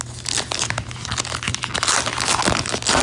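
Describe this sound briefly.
A 2019 Topps Allen & Ginter trading-card pack being torn open by hand.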